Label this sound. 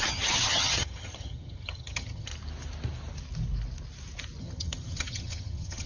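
corn harvesting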